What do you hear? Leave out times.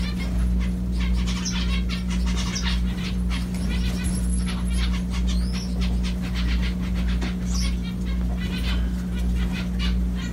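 Zebra finches calling.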